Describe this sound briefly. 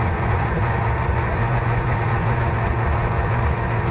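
Two-stroke outboard racing engine of a 300 Super Stock hydroplane running at a low, steady speed, heard close from the boat's deck.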